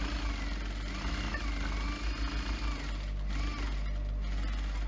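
Industrial sewing machine stitching through a folded faux leather strip. The motor whine rises and falls with the sewing speed over a steady low hum. It runs in one longer spell, pauses briefly about three seconds in, then gives a short burst and stops about four seconds in.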